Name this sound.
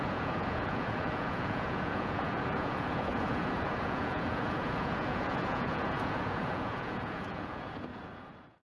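car interior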